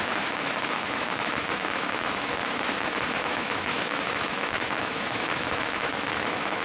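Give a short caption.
Hand-held sparkler fountain firework (Wizards Wand) burning.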